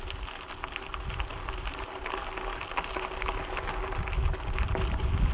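Bicycle tyres rolling over a gravel road, with a dense, irregular crackle of small stones under the tyres and a low rumble of wind on the microphone.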